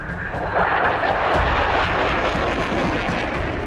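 F-22 Raptor's twin Pratt & Whitney F119 jet engines heard as the fighter flies overhead: a loud rushing noise that swells about a second in, holds steady, then eases slightly near the end.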